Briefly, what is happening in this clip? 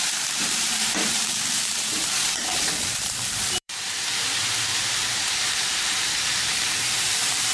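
Vegetables and shredded chicken sizzling in a hot steel wok as a metal spoon stirs them.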